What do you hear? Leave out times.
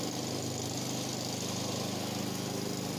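Walk-behind gas lawn mower running steadily while cutting tall grass.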